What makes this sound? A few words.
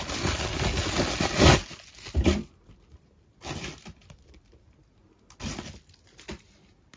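bubble wrap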